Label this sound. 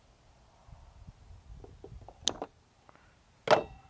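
scissors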